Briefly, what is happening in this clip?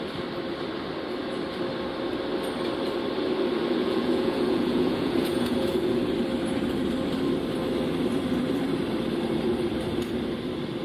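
TEP150 diesel passenger locomotive running light past at low speed, its diesel engine droning steadily.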